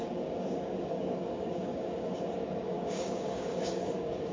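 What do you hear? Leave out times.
Steady running roar of a blacksmith's forge, even throughout.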